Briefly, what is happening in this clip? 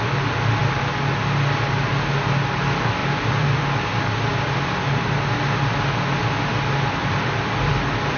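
Steady background noise: an even hiss with a low hum and a faint steady high tone, with no distinct events.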